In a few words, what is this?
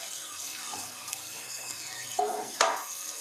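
frying pan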